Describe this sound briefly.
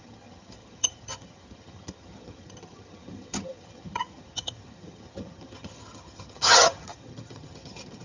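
Scattered light clicks and taps of steel tweezers and the tiny metal parts of a vape pod coil being handled and rebuilt.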